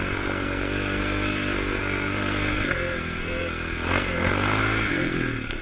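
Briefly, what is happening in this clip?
2006 Yamaha Raptor 700 ATV's single-cylinder four-stroke engine running under throttle while riding, its pitch rising and falling as it speeds up and eases off.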